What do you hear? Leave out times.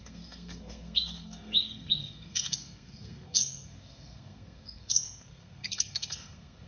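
Male purple-throated sunbird (kolibri ninja) singing: rapid bursts of high-pitched chirps and trills, one after another.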